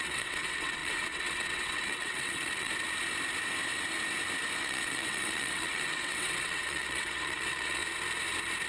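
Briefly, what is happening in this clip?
A small racing-kart engine heard from onboard, running loud and steady at race speed, its low note swelling and easing a little through the laps.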